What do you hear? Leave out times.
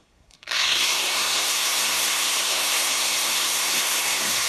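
DeWalt 18V XR cordless drill drilling into a seized stud in a cast-iron exhaust manifold.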